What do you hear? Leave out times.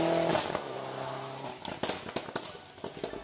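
Rally car at full throttle passing close by on a hillclimb road: the engine note builds to a loud, steady high-rev howl.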